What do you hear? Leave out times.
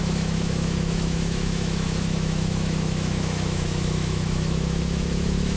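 Motorcycle engine running steadily at low speed through flood water.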